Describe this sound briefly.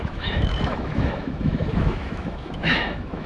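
Wind buffeting the microphone and choppy waves slapping and splashing against a jet ski's hull.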